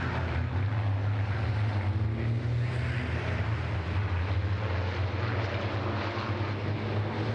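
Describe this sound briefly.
Racing trucks' diesel engines running at speed, a loud steady low drone.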